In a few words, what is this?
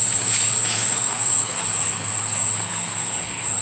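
model airplane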